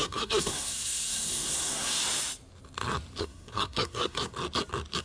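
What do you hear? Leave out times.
Serrated reamer tool from a tire plug kit rasping in and out of a nail puncture in a car tire's tread, roughening the hole so a plug will hold.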